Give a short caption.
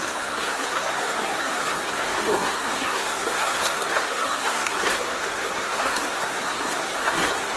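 Shallow stream running steadily over stones, with small splashes and trickles as hands rinse dragon fruit and dip a wicker basket in the water.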